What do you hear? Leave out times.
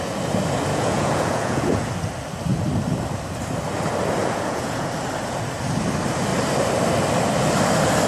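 Surf breaking and washing up a sandy beach.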